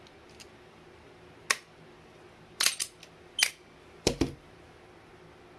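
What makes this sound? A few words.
vise pliers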